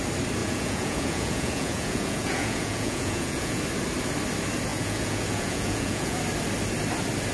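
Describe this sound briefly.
Machinery of a sweet potato strip pre-treatment line running: a steady, even noise with a low hum underneath, from the washing tank and the cutter's gear motor.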